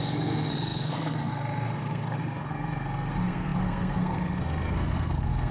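Small motorcycles approaching along a dirt track, engines running steadily and getting louder about halfway through.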